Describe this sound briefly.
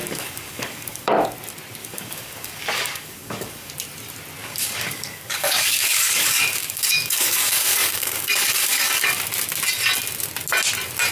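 Clinks, knocks and scrapes of metal cookware and fire irons at an open wood fire, as coals are raked and an iron skillet is set over the embers.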